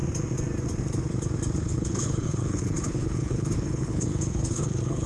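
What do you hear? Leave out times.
Sport quad's single engine idling steadily.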